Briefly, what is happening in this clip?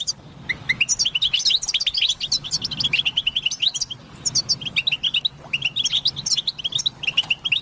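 European goldfinch singing: long runs of fast, twittering chirps and trills, phrase after phrase with only brief pauses.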